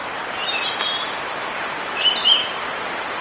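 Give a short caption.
Steady hiss picked up by a trail camera's microphone outdoors.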